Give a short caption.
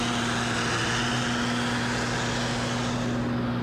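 Gleaner combine's engine running steadily with a deep, even hum under a rushing mechanical noise, heard close up from on the machine.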